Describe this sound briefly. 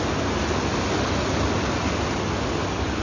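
River rapids rushing and churning white against the rocks, a steady, unbroken water noise.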